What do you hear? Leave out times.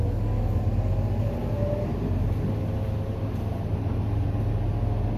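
Scania K230UB bus's 9-litre diesel engine and drivetrain heard from inside the cabin. It runs with a steady low hum.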